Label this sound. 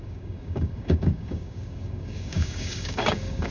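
car interior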